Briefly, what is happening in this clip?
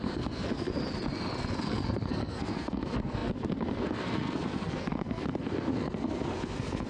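Many fireworks going off at once on New Year's Eve: a continuous, dense crackle of bangs and pops.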